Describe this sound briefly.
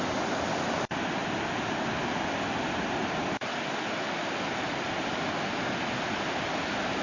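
Steady rushing noise of ocean surf, with a few brief dropouts where clips are joined.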